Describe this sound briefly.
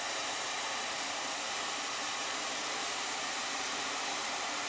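Large horizontal bandmill's band blade sawing through a big oak log, about 1.4 m thick.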